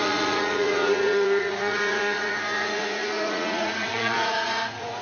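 Scheppach HMS 850 planer-thicknesser running with a steady whine, fading away over the last second or so.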